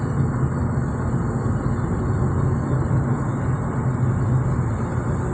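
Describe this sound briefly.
Steady road noise inside a moving car's cabin: a low tyre and engine rumble.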